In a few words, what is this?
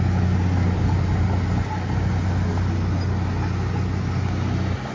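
bulldozer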